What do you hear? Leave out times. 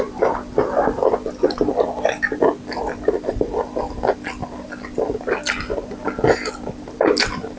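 Close-miked chewing and biting: wet mouth sounds and smacking from eating sambal-covered fried chicken and spicy instant noodles, with a few crunchy bites.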